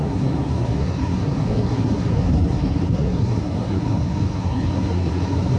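Cabin noise of a moving light rail car: a steady rumble of wheels on rail and running gear, with a faint steady whine over it.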